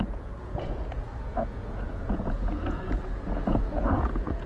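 Muffled underwater sound heard through an action camera's waterproof housing: a steady low rumble with scattered clicks and short knocks.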